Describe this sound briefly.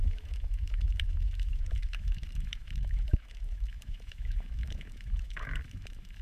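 Underwater sound of water moving around a submerged camera.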